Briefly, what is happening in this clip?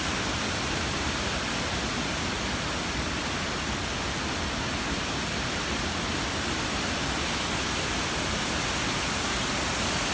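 Steady, loud rushing of the Iguaçu Falls, masses of water pouring down close by.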